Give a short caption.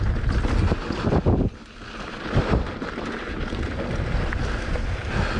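Wind buffeting the microphone of a mountain bike descending a rocky, beat-up dirt trail, with the tyres rolling and crunching over dirt and loose rock and the bike rattling.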